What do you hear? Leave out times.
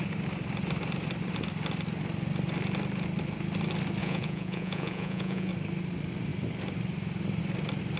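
Motorcycle engine running steadily while riding over a rough stone road, with constant rattling and knocking from the stones under the wheels.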